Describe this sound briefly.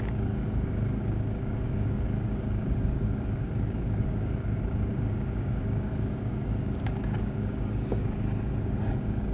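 A motor running steadily with an even hum, with a few light clicks and taps of small parts being handled.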